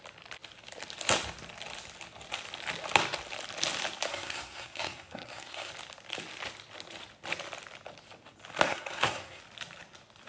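Plastic courier mailer being opened and handled: irregular crinkling and crackling of the plastic, with a few sharp snaps.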